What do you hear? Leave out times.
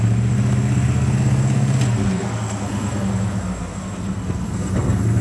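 Hummer H1 engine running under load as the truck drives off-road over dirt.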